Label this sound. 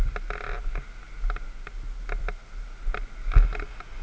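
quad engine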